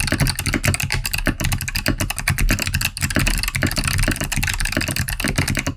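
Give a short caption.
Steady, fast typing on a custom mechanical keyboard fitted with unlubed Kailh Box White clicky switches on a brass plate: a dense stream of crisp key clicks.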